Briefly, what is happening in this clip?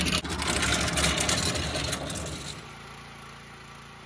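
Hard casters of a heavily loaded steel generator cart rolling over rough asphalt, a loud rumbling clatter.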